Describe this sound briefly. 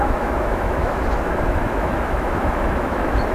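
2M62UM twin-section diesel freight locomotive approaching in the distance with a loaded freight train: a steady diesel rumble that builds slightly. Small birds chirp briefly several times over it.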